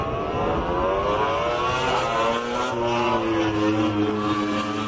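A motor vehicle engine revving, its pitch climbing over the first two seconds and then settling lower and steadier, loud throughout. It starts and cuts off abruptly.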